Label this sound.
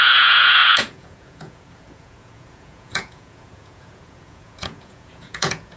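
radio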